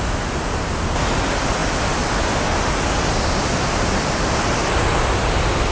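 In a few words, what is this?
waterfall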